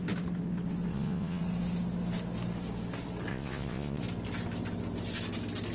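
A steady low machine hum, its lower tone growing stronger a couple of seconds in, with light clicks and clinks of a bowl and cup being handled.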